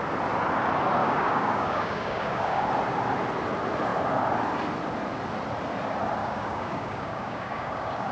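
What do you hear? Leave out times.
Road traffic going by: a rushing noise that swells and fades as vehicles pass, several times over.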